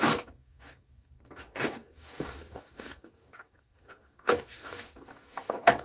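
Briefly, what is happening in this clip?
Cardboard shipping box being cut and torn open: irregular scrapes, tearing and rustling, in short spells with pauses between.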